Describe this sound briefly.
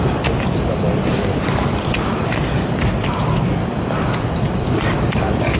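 Rubber flip-flops slapping on paving as a child hops along a hopscotch.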